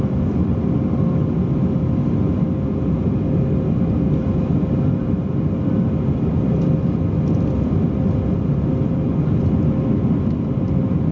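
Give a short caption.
Airbus A319-100 cabin noise during climb-out after takeoff: a steady, loud roar of the jet engines and rushing air heard from a rear window seat behind the wing, with a steady hum tone running through it.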